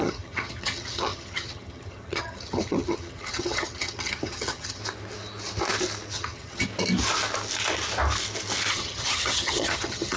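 Plastic mailer and bubble-wrap packaging crinkling and rustling as hands pull it open, with irregular sharp crackles throughout.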